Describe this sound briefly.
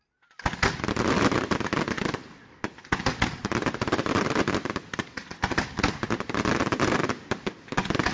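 Aerial fireworks display: a dense, continuous barrage of rapid bangs and crackling shell bursts.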